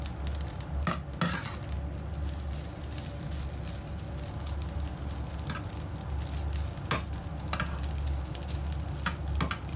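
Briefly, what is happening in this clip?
Rice sizzling as it fries in a nonstick pan, over a steady low hum.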